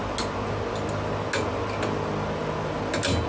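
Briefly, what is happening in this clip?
Metal hand tools clinking and knocking as a socket and ratchet are handled on a steering wheel's center nut.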